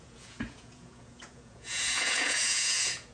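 One hard blow of breath, a little over a second long, through a coffee maker's rubber water hose to clear calcium scale clogging the line. A couple of faint clicks come before it.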